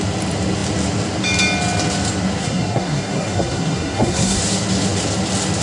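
Steady low rumbling kitchen noise, with masala frying in a kadhai over a lit gas burner. A brief high ringing tone comes about a second in, and a few light clicks follow around the middle.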